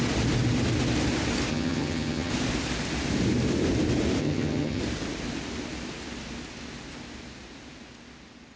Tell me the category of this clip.
Sound effects > Natural elements and explosions